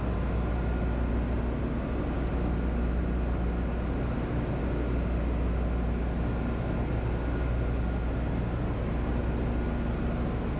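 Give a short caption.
Oil tanker's engine-room machinery running: a steady, even machine noise with a deep hum underneath and a few faint steady tones.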